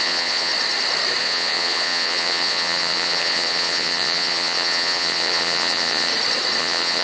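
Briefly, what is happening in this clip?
A steady insect chorus, a continuous high chirring with a fast even pulse, over a steady hiss.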